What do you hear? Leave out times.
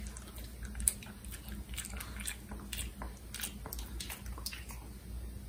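A Shih Tzu chewing a small dog treat: faint, irregular crunches.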